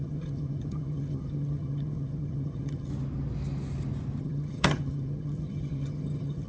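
Steady low hum, with a single sharp knock about four and a half seconds in as bar clamps are handled and tightened on a glued-up wooden frame.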